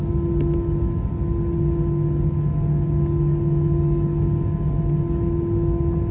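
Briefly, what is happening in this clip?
Airbus A319-112's CFM56 turbofan engines running at low power during taxi, heard inside the cabin as a steady hum with several clear whining tones over a low rumble.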